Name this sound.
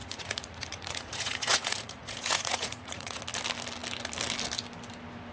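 plastic bag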